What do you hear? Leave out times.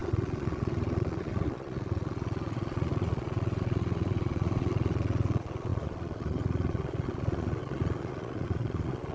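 Steady engine drone and road noise from a moving vehicle, heard from on board.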